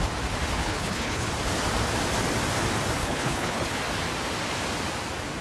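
Sea waves washing onto the beach: a steady hiss of surf that swells a little about two seconds in and then slowly eases off.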